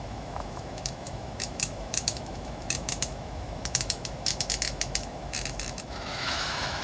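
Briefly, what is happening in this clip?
Plastic parts of an HG Agrissa Gunpla model kit clicking and snapping as they are pressed and fitted together by hand.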